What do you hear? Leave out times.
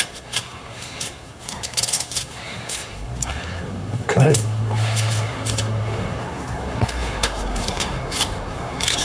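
Small knife blade scraping the skin off fresh ginger root in short, repeated strokes.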